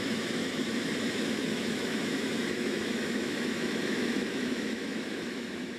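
Turboprop engine of NASA's Ikhana, a Predator B unmanned aircraft, running steadily on the ground: a steady hiss with faint steady tones through it.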